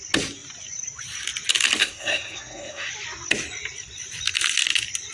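Axe blows into a hard, dry eucalyptus log being split for firewood: two sharp chops about three seconds apart, the second louder, with short crackly rattles between them. A steady high insect whine runs behind.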